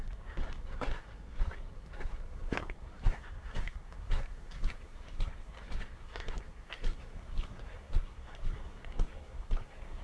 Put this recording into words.
round walk in the city park near midnight with full moon rising, variety of fallen leaves, fluid ambiance with rivulets due to intense rainy day - part 1